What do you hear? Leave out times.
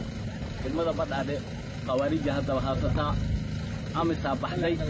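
A man talking in Somali in phrases with short pauses, over a steady low rumble.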